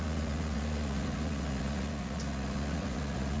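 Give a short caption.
Off-road 4x4 engine under load in deep mud while the vehicle is winched up a slope, revs climbing.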